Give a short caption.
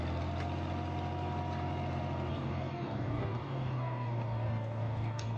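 Farm tractor engine running steadily, its pitch stepping up and down a few times, with a steady high whine alongside and a few light knocks.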